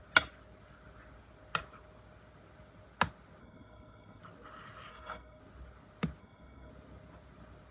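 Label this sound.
clicks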